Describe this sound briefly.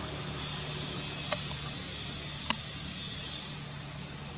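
Steady road-traffic noise with a low engine hum, a vehicle passing and slowly fading.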